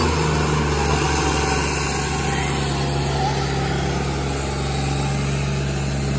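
Diesel tractor engines running hard and steady under heavy load, two tractors chained back to back pulling against each other in a tug-of-war.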